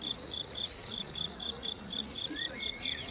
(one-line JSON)
{"title": "Chemin des Tigneux, Chindrieux, France - grillons et chevaux", "date": "2022-04-17 16:20:00", "description": "Près d'une prairie les grillons s'en donne à coeur joie, rencontre de propriétaires de chevaux .", "latitude": "45.82", "longitude": "5.85", "altitude": "327", "timezone": "Europe/Paris"}